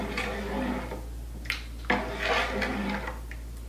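Kitchen utensils and bowls clattering and scraping in two bursts of about a second each, with a few sharp clicks between.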